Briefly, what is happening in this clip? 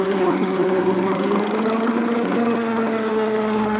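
Victa petrol rotary lawn mower engine running loudly and steadily.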